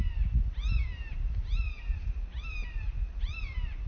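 A bird calling in a steady series, about five calls roughly a second apart, each call arching up and then dropping in pitch.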